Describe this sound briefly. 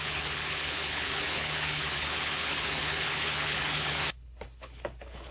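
Room tone.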